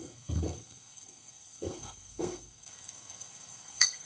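Silicone spatula stirring chicken and tomato in a nonstick wok: three soft, dull strokes through the food in the first half. Near the end come two sharp clicks a third of a second apart.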